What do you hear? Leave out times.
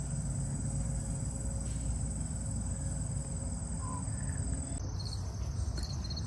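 Outdoor garden ambience of insects: a steady high-pitched trill over a low steady rumble.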